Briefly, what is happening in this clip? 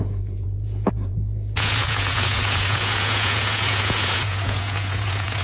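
Chunks of lamb searing in a hot non-stick frying pan, sizzling loudly.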